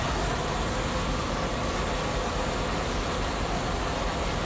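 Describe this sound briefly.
Automatic quilting production line running: a steady, even mechanical noise of machinery in operation.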